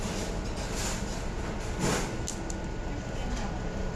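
Small handling noises at a desk over steady room hum: a brief rustle about two seconds in, then a single sharp click.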